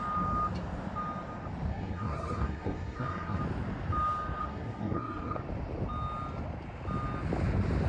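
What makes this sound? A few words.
reversing alarm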